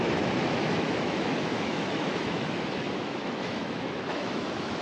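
Small stream, swollen by rain, rushing steadily.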